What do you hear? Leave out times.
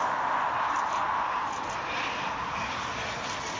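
Jet engine noise from a three-engined Dassault Falcon business jet coming in to land: a loud, steady rushing sound that swells and eases several times.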